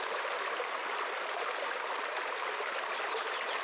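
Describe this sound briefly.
Small woodland brook running over stones, a steady rush of water.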